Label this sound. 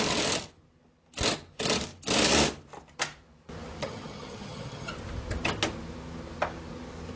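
power tool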